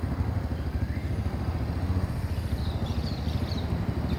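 Small motorcycle engine running at low revs with an even, rapid pulsing as the bike rolls slowly across grass, ridden by a learner.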